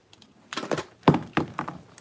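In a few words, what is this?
knock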